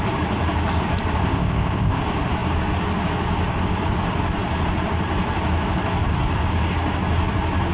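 Steady low hum and rumble of background machinery or traffic, with a faint click about a second in.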